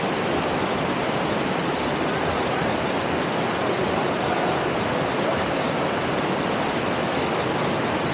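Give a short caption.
Steady rushing of river water, an even hiss with no breaks.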